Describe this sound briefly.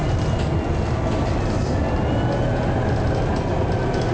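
Volvo B7TL double-decker bus under way, heard inside from the upper deck: its Volvo D7C diesel engine makes a steady low drone.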